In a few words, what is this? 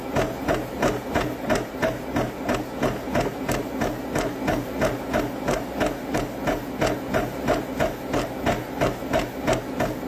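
treadmill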